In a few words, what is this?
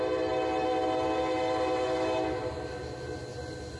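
train horn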